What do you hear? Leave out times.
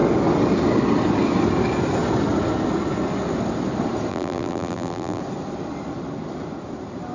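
Keihan 700-series two-car train running past close by on street-running track, its wheels rolling on the rails.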